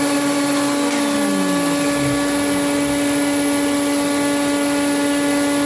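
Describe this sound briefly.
Multi-speed router running steadily at its lowest speed, about 8,000 rpm, with a fretboard radius bit.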